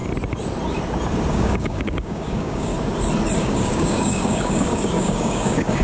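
Freight train of empty container flat wagons rolling past close by: a steady rumble of wheels on rail, with a few sharp clacks about one and a half seconds in and a thin high tone above it.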